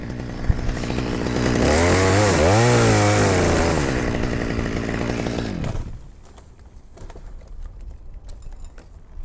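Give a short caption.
Top-handle chainsaw running and cutting into an ash trunk.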